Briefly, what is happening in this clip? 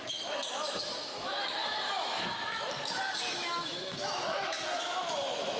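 A basketball bouncing on a hardwood gym floor amid overlapping voices of players and spectators calling out, all echoing in a large gymnasium.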